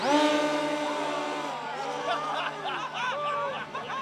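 A person's voice lets out a long call that rises and then holds for about a second and a half. Several people then laugh and chatter over one another.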